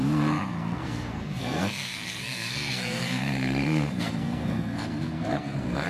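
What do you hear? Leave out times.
Several motocross dirt bike engines revving and running over one another. Their pitch rises and falls again and again as the bikes accelerate and back off.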